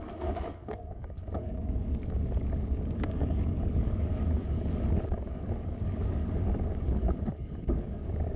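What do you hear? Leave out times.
Mountain bike rolling fast down a gravel and rocky trail: a steady rumble of knobby tyres on loose stones and wind on the microphone, with frequent short knocks and rattles as the bike hits rocks.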